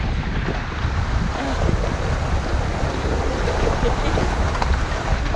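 Wind buffeting the microphone of a 4WD driving on a gravel road, over a steady low rumble from the tyres and engine, with a few faint clicks.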